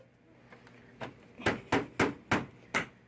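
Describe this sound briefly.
Plastic front bumper cover of a 2012 Chevy Malibu being pushed and knocked by hand back onto its mounting clips by the headlight, giving sharp knocks and clicks. A few come scattered.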